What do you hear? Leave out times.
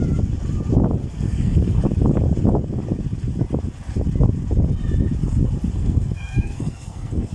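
Water gushing from a pipe into a fiberglass tank, with wind buffeting the microphone in uneven gusts.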